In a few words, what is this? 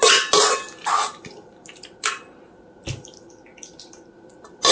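spoon and bowl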